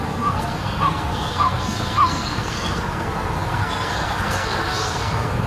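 A bird calls four times in quick, even succession, short calls a little over half a second apart, over steady outdoor background noise.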